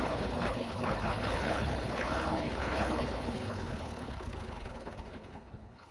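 Diesel tractor engine running out of its vertical exhaust stack, its pitch rising and falling repeatedly. It grows quieter over the last two seconds.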